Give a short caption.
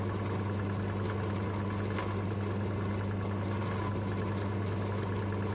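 Drill press running with a steady low hum as a 4 mm twist drill bores a deep hole into St3 mild steel.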